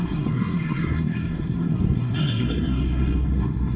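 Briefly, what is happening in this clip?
Motorcycle engines running as a group of superbikes rides along a highway.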